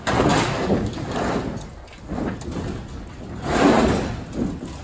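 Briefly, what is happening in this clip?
Thin sheet-aluminum camper roof being pulled and peeled off its frame: repeated bursts of metal scraping, rattling and knocking.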